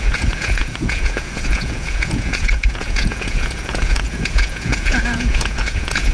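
A pony's hoofbeats on a wet, muddy dirt track, a run of sharp, irregular clicks and thuds, over a low rumble of wind on the microphone.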